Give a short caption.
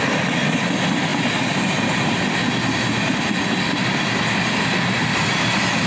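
Flatcars of an empty continuous welded rail train rolling past on the track: a steady rumble of wheels on rail.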